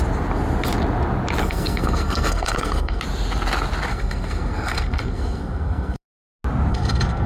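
Crinkling and crackling of a resealable plastic cat-treat pouch being opened and handled, with a cluster of sharp crackles about two and a half seconds in. The sound cuts out briefly about six seconds in.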